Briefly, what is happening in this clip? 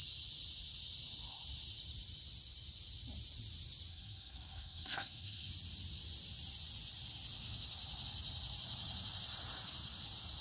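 Steady, high-pitched chorus of insects, over a low background rumble.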